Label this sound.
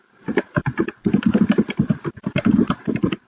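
computer keyboard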